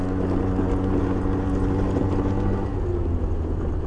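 CPI Aragon GP 50 scooter's 50 cc two-stroke engine running steadily under way, its note changing about two and a half seconds in.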